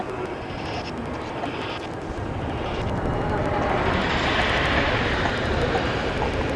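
A passing vehicle: its noise swells from about two seconds in and is loudest a little past the middle, over a background of voices.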